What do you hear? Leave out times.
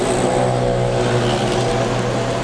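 Street traffic with one motor vehicle's engine droning at a steady pitch over the general road noise.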